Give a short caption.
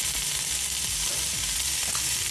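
Cooked ground sausage sizzling in a hot nonstick skillet as pasta sauce is stirred into it with a plastic spoon: a steady high hiss with a few faint scrapes of the spoon.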